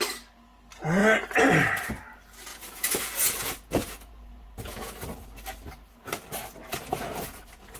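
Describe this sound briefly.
Cardboard box and foam packaging being handled: scattered taps, knocks and rustles as the foam inserts and box lid are moved.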